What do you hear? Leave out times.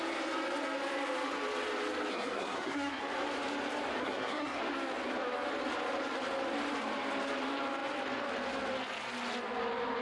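Open-wheel race car engines running at high revs, several at once, a steady high-pitched drone whose pitch wavers as the cars go round the circuit.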